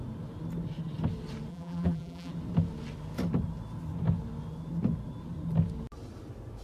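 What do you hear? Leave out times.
A few sharp clicks.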